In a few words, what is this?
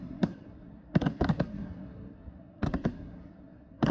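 fireworks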